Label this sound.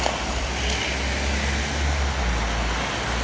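car engine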